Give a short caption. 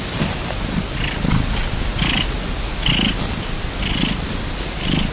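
Elderly domestic cat purring while being stroked on the head.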